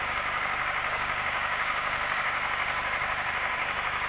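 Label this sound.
engine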